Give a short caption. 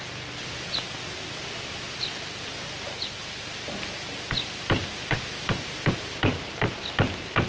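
Steady film-soundtrack hiss.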